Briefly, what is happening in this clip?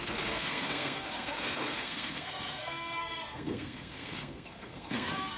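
A flock of Aradi goats bleating over and over, many short, quavering calls overlapping.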